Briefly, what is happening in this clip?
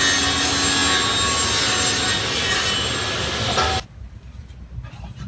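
Putsch Meniconi vertical panel saw cutting through a wooden panel.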